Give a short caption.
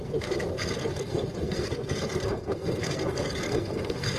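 Ride noise from a bicycle-mounted camera rolling over hard, dusty ground: wind buffeting the microphone, with a steady rumble and rattling clicks.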